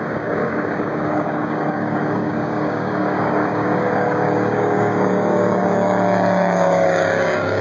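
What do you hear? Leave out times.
Power boat's engine passing at speed on a fly-by.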